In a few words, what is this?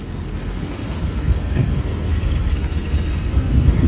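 diesel engine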